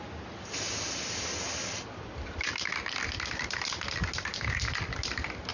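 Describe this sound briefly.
Aerosol spray-paint can: a few clicks.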